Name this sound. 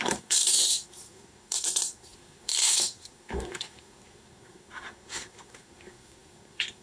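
plastic bag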